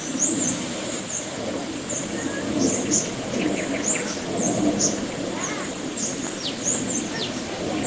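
Birds chirping outdoors: short high calls repeating every half second or so, with a few falling sweeps near the end, over a steady low background murmur.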